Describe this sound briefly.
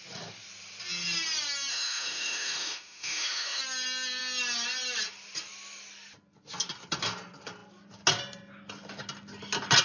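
Angle grinder cutting at the steel rim of a rusty fan housing to free the wire guard, in a series of short cuts, its pitch sagging as the disc bites into the metal.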